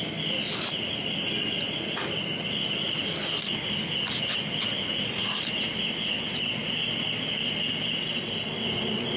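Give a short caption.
Night insects chirring steadily in one high, even band, with a few soft clicks from dry onion skin being peeled by hand.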